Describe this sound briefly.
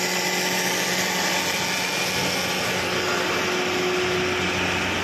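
Floating fish feed extruder running steadily while producing pellets: a constant machine noise with a steady low hum and tone from its electric motor and screw drive.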